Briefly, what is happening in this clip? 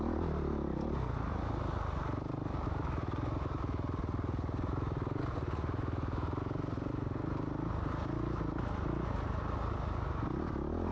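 Off-road dirt bike engine running hard under a rider, its revs rising and falling continuously through gear changes and throttle.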